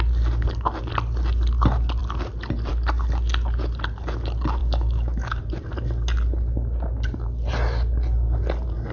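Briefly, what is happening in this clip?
Close-miked chewing and biting of a person eating egg biryani by hand, many small mouth clicks and crunches, with fingers working the rice on a glass plate. A steady low hum runs underneath.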